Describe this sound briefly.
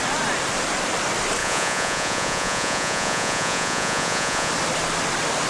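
Ocean surf breaking and washing in the shallows, a steady rushing noise.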